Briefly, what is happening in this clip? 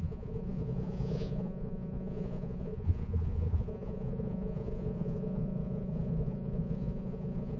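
Yamaha R7's parallel-twin engine running through a TOCE full-system exhaust.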